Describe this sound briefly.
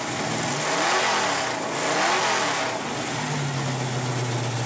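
Four-barrel carbureted engine of a Chevy 4x4 mud race truck idling steadily.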